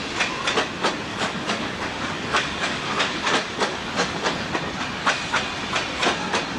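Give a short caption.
Freight train of covered hoppers and tank cars rolling past close by.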